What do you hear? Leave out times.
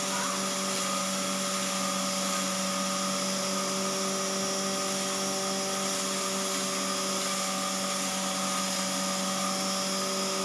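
Avadh 2 HP domestic atta chakki (electric household flour mill) running steadily: a constant motor hum and whine over a high hiss, with no change in speed.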